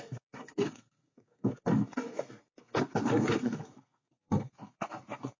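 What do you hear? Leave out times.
Scissors cutting and scraping through packing tape along a cardboard box's seam, in irregular bursts with two short pauses.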